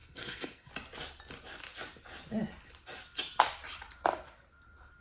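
Scattered clicks and crackles of boiled crawfish and blue crab shells being cracked and peeled by hand, mixed with chewing and lip-smacking, with two sharper cracks past the middle.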